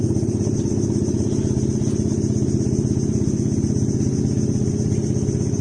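Small outboard motor on a boat running steadily, a low engine drone with a rapid, even pulse, under a steady high-pitched drone.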